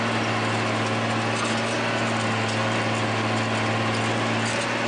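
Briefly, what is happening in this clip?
John Deere 8100 tractor's six-cylinder diesel engine running steadily while pulling a disk ripper, heard from inside the cab.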